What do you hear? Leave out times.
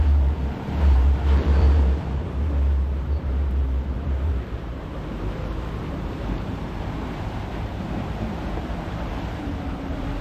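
Wind buffeting the microphone over the steady noise of a small tour boat under way, its wake washing behind the stern.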